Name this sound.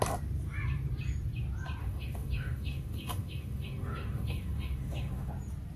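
cleaver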